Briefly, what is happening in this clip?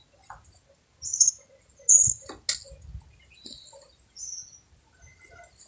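Kittens scuffling and wrestling in dry grass and straw: scattered crackling rustles.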